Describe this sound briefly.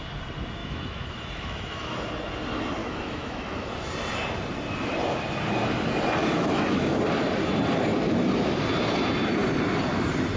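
Airbus A320 jet airliner taking off.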